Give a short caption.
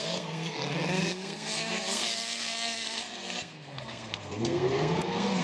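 Two drift cars sliding in tandem, their engines revving up and falling back again and again as the drivers work the throttle, with tyres squealing and skidding throughout.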